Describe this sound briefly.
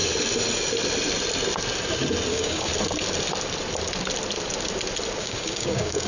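Underwater sound picked up by a diver's camera: a steady hiss with a faint hum.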